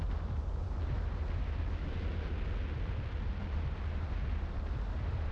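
Wind buffeting a microphone mounted on the outside of a moving car: a steady, heavy low rumble with rushing air and road noise.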